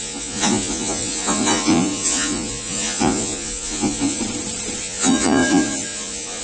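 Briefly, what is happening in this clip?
Metal spatula stirring stuffed okra in a kadhai, scraping and clicking against the pan over a steady sizzle of hot oil.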